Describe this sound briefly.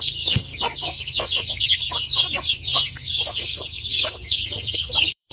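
A flock of chickens: many chicks peeping in a continuous high chorus, with hens clucking underneath.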